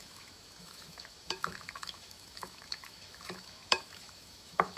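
A utensil stirring buttered pasta in a dish: scattered, irregular clinks and knocks against the side, the loudest about four seconds in.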